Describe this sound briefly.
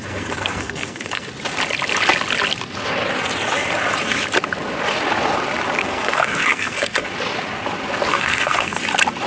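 Hands crumbling wet sand-and-dirt chunks over a tub of muddy water: gritty crackling and crunching mixed with sloshing, splashing and the trickle of sand and water falling back into the tub.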